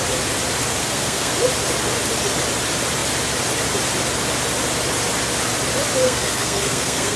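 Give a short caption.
Steady outdoor background hiss.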